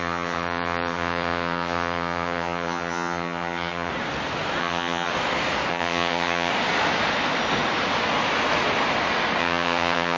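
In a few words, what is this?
road traffic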